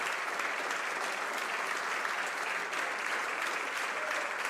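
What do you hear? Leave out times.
Many people clapping together in steady, sustained applause from a large group of legislators.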